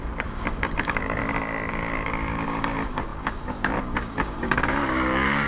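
Yamaha RX100's two-stroke single-cylinder engine running under way, with scattered sharp crackles. About four and a half seconds in, the engine note dips and then climbs again.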